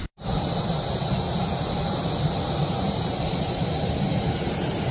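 A steady, high-pitched chorus of insects such as crickets, continuous and even, dropping out for a moment just after the start.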